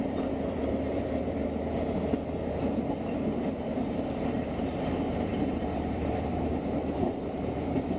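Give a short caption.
Heritage tram No. 29 running along its track together with the red trailer unit coupled behind it: a steady low hum that holds at an even level, with a few faint higher tones over it.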